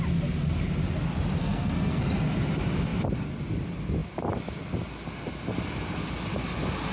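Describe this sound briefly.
Car driving: a steady engine and road rumble heard from inside the cabin.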